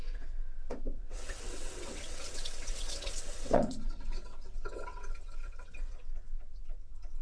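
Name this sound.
water tap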